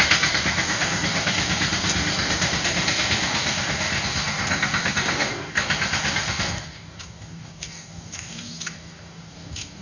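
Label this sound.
engine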